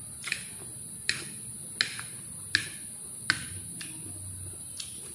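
Metal fork tines clicking against a plate while picking up cucumber salad: about seven sharp, short clicks at uneven spacing, roughly one a second, loudest about two and a half seconds in.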